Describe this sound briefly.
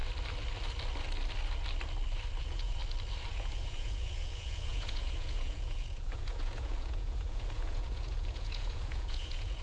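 Wind buffeting the microphone: a steady low rumble with constant fine crackling.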